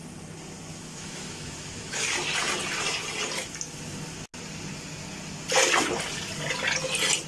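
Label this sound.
pouring water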